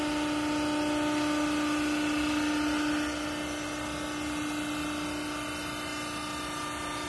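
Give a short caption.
Hydraulic power unit of a vertical clothing baler running with a steady hum while the press plate compresses the bale.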